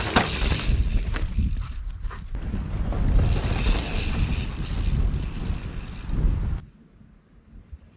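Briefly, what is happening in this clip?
Mountain bike riding past close to the microphone on a dirt and grass trail, in several rushes, over wind buffeting the microphone.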